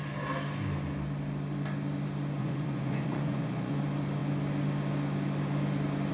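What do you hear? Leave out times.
Isuzu G180 four-cylinder race engine at full throttle under load on an engine dynamometer during a power run, its pitch climbing steadily as the revs rise to over 7,300 rpm.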